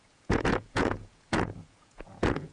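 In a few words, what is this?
speargun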